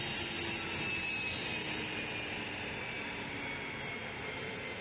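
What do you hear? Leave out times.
Turbolekt 333 generator's gas turbine running with a loud, steady jet-like whine and rush.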